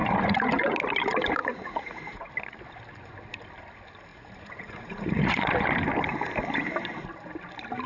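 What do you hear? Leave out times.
Scuba regulator breathing underwater.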